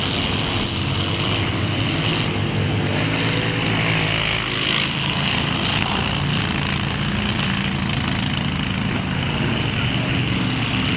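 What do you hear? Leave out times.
Ford mud truck's engine running steadily under load as it pushes through deep mud and water.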